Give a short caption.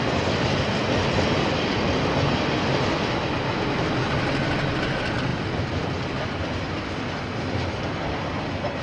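KiwiRail freight train passing, hauled by diesel-electric locomotives.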